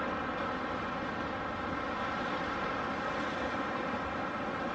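Steady roar of ocean surf breaking on a rocky reef, with wind on the microphone.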